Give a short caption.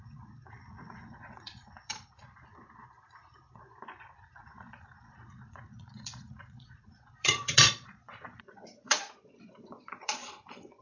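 Long metal ladle stirring soup in an aluminium pot: soft sloshing of the broth with about seven sharp clinks of the ladle against the pot.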